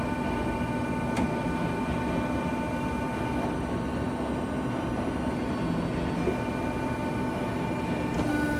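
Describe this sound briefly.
Hydraulic pipe-bending machine running.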